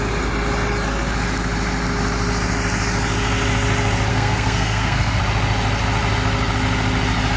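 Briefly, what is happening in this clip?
Belarus MTS-50/52 tractor's four-cylinder diesel engine running steadily under load while it drives a rotary drum mower through tall grass.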